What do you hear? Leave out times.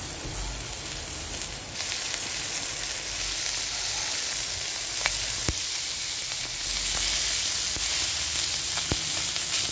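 Beef short ribs sizzling steadily as they fry in a little oil and their own rendered fat in an enamelled cast-iron pot.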